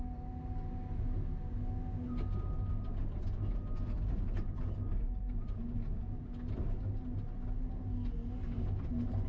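Cat hydraulic excavator running under load, heard from inside its cab: a steady low diesel rumble with whining tones that come and go as the hydraulics work, and scattered light knocks as the bucket digs through brush and soil.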